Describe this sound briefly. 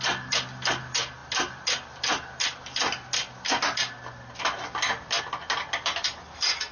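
Hydraulic shop press being pumped.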